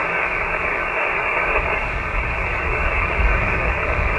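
Icom IC-7300 HF transceiver's receiver hiss through its speaker: steady band noise cut off above about 3 kHz, the radio open between calls while listening for replies. A low rumble joins about one and a half seconds in.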